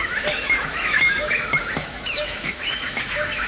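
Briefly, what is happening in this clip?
Birds chirping over a steady high-pitched drone, with scattered clicks and clinks of a spoon and hands working in a steel mixing bowl. It starts after a brief silence and changes character at a couple of cuts.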